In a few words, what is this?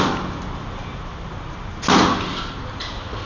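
balloon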